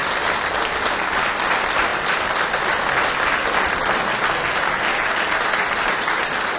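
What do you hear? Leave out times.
A faint ringing tone dies away.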